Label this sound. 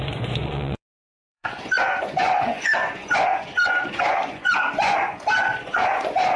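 dog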